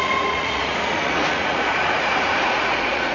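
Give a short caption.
A Great Western Railway Class 800 Intercity Express train running past a platform: wheel and running noise with several thin, squealing tones.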